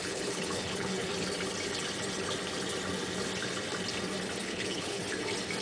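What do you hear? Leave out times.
Home-made Tesla disc turbine built from CDs, running at full throttle on faucet water pressure: a steady rush of water with a low, even hum.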